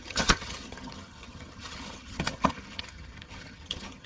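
Footsteps, a few uneven steps with sharp snaps and crunches, over a low steady rumble.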